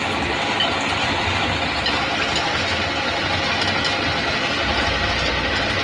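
A few light metallic clicks and taps from a utensil against a toaster oven's wire rack and a plate as grilled dried fish is lifted out, over a steady mechanical hum.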